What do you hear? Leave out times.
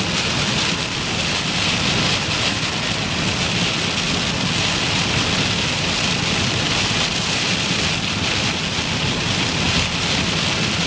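Heavy rain pelting a car's roof and windshield, heard from inside the moving car as a dense, steady hiss, with a low steady road rumble underneath.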